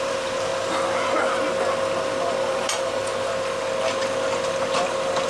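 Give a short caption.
A parked fire engine's engine and pump running with a steady hum, under faint voices of firefighters talking.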